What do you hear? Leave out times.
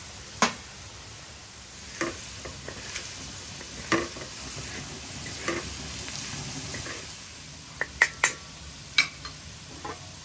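Spoon clicking and scraping against an iron sadj (domed griddle-pan) over a campfire.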